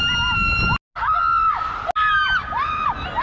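Women screaming with excitement while riding a tube down a funnel water slide. A long held scream is followed by a run of shorter rising and falling screams, with a low rushing noise underneath. The sound drops out for an instant about half a second in.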